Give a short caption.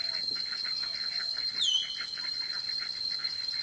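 Insects trilling in a steady, high, pulsing drone, with birds calling in sweeping whistles.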